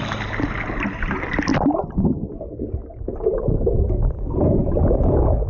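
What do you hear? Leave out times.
Water sloshing and splashing at the surface, over a steady low hum.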